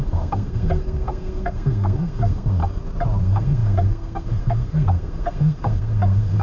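A car's indicator flasher clicking in a steady tick-tock, two or three clicks a second, over a low rumble inside the cabin.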